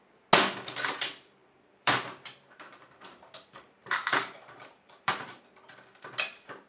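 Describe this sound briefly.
A hammer striking an Olivetti Lettera 25 portable typewriter.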